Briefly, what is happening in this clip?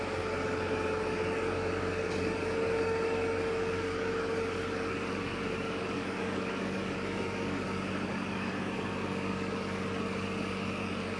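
A vehicle engine running steadily at idle.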